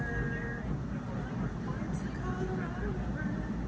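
Steady low rumble of a moving Amtrak passenger train heard from inside the car. A voice rises over it now and then, strongest near the start.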